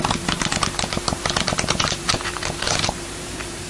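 Pages of a 6.5 inch craft paper pad being riffled with a thumb: a rapid run of papery flicks and ticks that stops about three seconds in.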